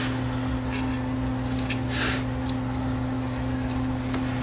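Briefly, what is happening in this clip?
Small handling sounds of an opened 8-track tape cartridge being spliced by hand: scattered light clicks of plastic parts and a few short snips and scrapes of scissors and tape. A steady low electrical hum runs underneath.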